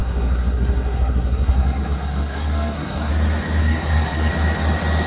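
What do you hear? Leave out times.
Trains at a station platform. A diesel multiple unit's engines drone steadily.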